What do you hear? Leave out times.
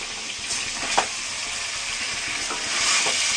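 Chicken and spice masala sizzling in a frying pan while yogurt is stirred in a little at a time, the spoon scraping against the pan.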